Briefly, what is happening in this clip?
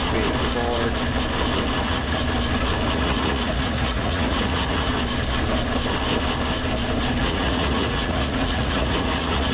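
Logan metal lathe running with a fly cutter in the chuck, milling across an aluminum block clamped in a vise on the cross slide: a steady machine hum and cutting noise.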